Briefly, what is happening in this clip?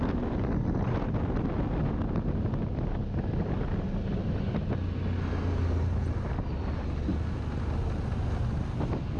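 Quad bike (ATV) engine running under way.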